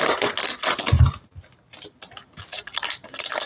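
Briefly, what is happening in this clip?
Foil wrappers of Panini Mosaic basketball card packs being torn open and crinkled by hand, in five separate spells, one per pack. Each spell ends with a short, soft low thump.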